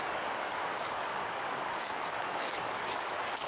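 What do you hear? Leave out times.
Steady outdoor background hiss with faint, scattered light rattles and scrapes from a heavy galvanized-wire cattle panel being shifted by hand.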